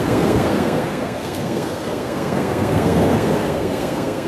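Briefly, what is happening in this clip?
Ocean surf.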